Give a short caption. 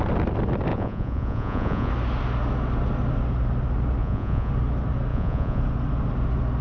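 A Tata 1613c diesel truck running steadily on the road.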